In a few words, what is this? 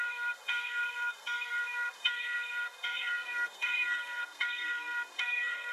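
crossing bell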